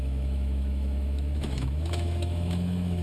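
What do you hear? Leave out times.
Steyr-Puch Pinzgauer's engine and drivetrain under load, heard loud from inside the cab, its pitch dipping and climbing again as the revs change. A few short knocks and rattles from the cab.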